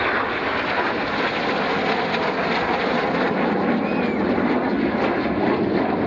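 BAe Hawk jets flying past low and close, their Adour turbofans making a loud, steady jet noise that comes up sharply at the start and holds.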